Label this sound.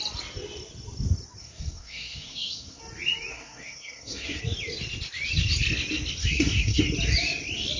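birds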